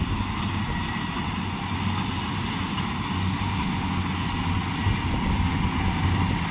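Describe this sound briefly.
Combine harvesters running steadily as they harvest rice, an engine hum under the noise of the threshing machinery.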